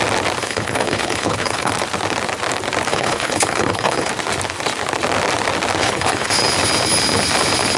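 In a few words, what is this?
rain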